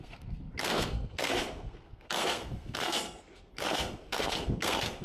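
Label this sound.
pistol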